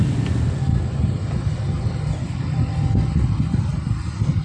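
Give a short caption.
Moving air buffeting the microphone, likely wind or fan air: a low, uneven rumble that flutters in strength.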